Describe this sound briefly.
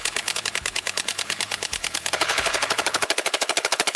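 Automatic gunfire.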